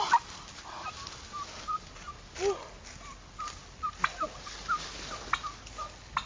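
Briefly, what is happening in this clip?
Chickens clucking, a string of short calls.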